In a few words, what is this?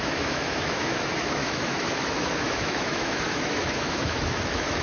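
stream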